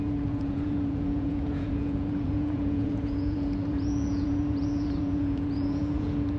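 Open city-square ambience: a steady hum under a low background rumble, with several short high chirps in the second half.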